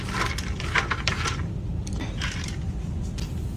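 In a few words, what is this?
spray bottle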